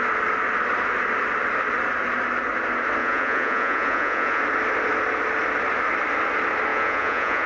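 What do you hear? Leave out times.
Claas Jaguar 870 self-propelled forage harvester running under load, chopping maize and blowing it through the spout into a trailer, with a tractor running alongside: a steady, heavy mechanical drone.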